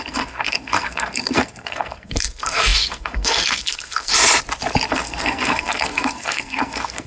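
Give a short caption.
Close-miked bites and chewing of crispy fried chicken, the coating crackling and crunching in dense, irregular bursts with a few short pauses.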